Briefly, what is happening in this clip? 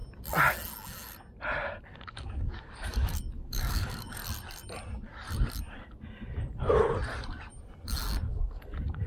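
Spinning fishing reel under load from a hooked crevalle jack, its gears and drag clicking in irregular short bursts as line is worked.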